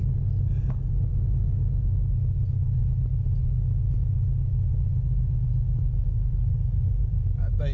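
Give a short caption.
Steady low engine and road rumble inside a moving vehicle's cab as it rolls slowly over a rough lot.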